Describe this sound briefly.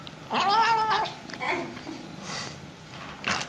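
Cat meowing while eating.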